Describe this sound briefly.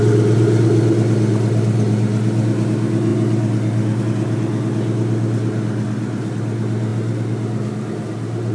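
2004 Mustang GT's 4.6-litre V8 idling steadily shortly after a cold start, through long-tube headers, an off-road H-pipe and Mac mufflers, with a deep, loud exhaust burble.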